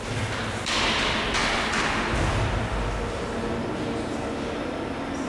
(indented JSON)
{
  "title": "Nossa Senhora do Pópulo, Portugal - Near the stairs",
  "date": "2014-03-03 17:07:00",
  "description": "Recorded with a ZoomH4N. Chatting, footsteps, doors, beeps.",
  "latitude": "39.40",
  "longitude": "-9.14",
  "timezone": "Europe/Lisbon"
}